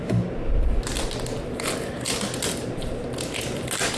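Foil wrapper of a hockey trading-card pack crinkling and tearing as it is opened by hand, in a string of irregular rustles, loudest about four seconds in.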